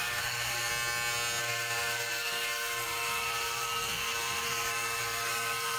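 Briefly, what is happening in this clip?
Wahl Vanish foil shaver running in the hand, not on skin, giving a steady, even buzz that holds one pitch throughout.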